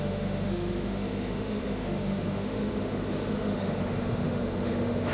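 Kato HD450 long-reach excavator's diesel engine running with a steady, even hum while the arm lifts a bucket of soil.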